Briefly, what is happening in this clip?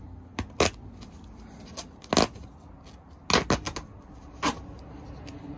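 Folding knife blade punching and slitting through taut tent canvas stiffened with seam glue, giving a string of sharp, irregular snaps and pops, about a dozen in all, over a low steady rumble.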